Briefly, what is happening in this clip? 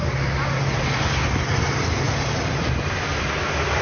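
Steady road traffic from cars on a city avenue.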